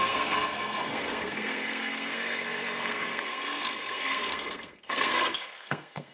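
Reciprocating saw cutting through steel angle stock clamped in a bench vise: the motor runs with the blade rasping against the metal for about five seconds, stops, runs again for half a second, then a couple of light clanks near the end.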